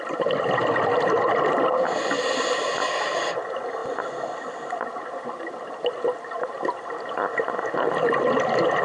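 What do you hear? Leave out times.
Scuba breathing through a regulator underwater.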